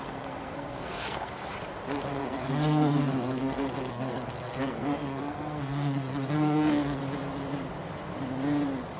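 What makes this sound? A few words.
bumblebee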